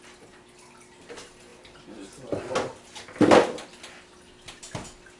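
Handling noises from a small netbook being lifted and moved over a desk: irregular rustles and knocks, the loudest a little past halfway, then a short sharp click about four and a half seconds in, over a faint steady hum.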